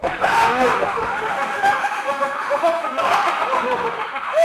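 Several voices laughing at once, overlapping one another in a dense, tangled mass, cutting off suddenly at the end.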